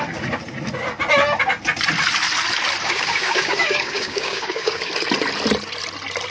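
Water being poured into a plastic poultry drinker: a steady splashing pour starts about two seconds in and eases off after about four seconds. Chickens cluck now and then.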